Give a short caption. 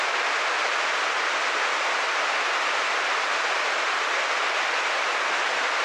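Sandan Falls, a stepped waterfall, rushing steadily: white water pouring down a rocky channel in an even, unbroken hiss.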